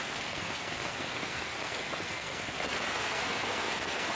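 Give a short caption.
Heavy rain falling steadily, an even hiss.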